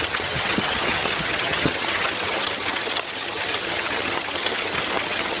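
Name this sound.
rain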